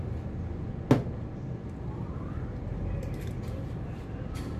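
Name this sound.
kitchen clicks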